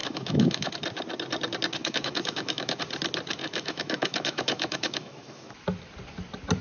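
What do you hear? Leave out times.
Small metal and plastic telescope parts handled and fitted together by hand: scattered clicks and taps.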